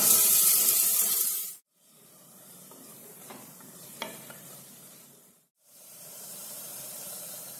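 Ground cabbage paste dropped into hot oil in a pan, a loud sizzle for about two seconds. Then, after abrupt cuts, a softer steady sizzle as the paste is stirred, with a couple of light knocks of the stirring utensil against the pan.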